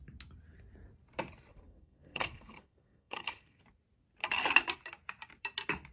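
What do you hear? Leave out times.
Hard plastic graded-card slabs clicking and clacking against each other and against clear plastic display stands as they are handled and set down: scattered knocks.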